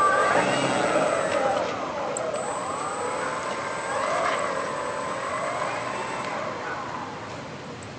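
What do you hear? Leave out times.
Radio-controlled model airplane's motor and propeller running on the ground.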